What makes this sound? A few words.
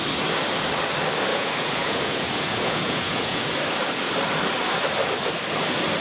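pressure washer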